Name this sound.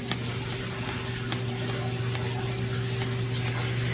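scissors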